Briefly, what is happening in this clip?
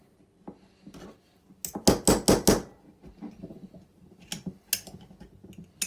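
Small hammer tapping on a drift, driving a new ball bearing down into a small electric motor's can to seat it flush. Sharp metallic taps come in quick runs.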